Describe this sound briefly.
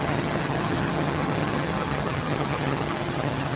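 A steady mechanical hum with a low drone.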